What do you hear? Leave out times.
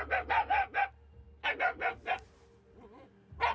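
Young German Shepherd puppies barking: a quick run of about ten high yappy barks, a short burst of four more.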